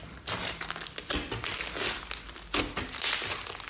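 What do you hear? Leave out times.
Hands kneading and pressing a large mass of glossy slime mixed with small foam beads, giving a dense, sticky crackling.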